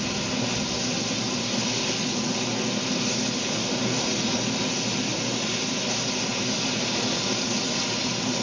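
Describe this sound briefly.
Steam locomotive 3642, a NSWGR 36 class 4-6-0, hissing steadily as steam escapes at its front end while it stands on a turntable.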